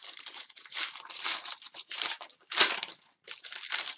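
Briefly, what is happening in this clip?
An Upper Deck hockey card pack being torn open by hand, its wrapper crinkling and crackling.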